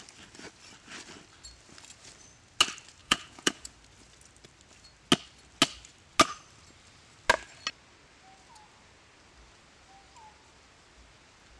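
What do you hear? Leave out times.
Knife chopping roasted pork leg on a wooden chopping board.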